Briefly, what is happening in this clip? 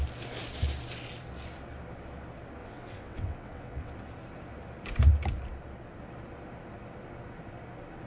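Cellophane shrink wrap crinkling and tearing as it is pulled off a trading-card hobby box.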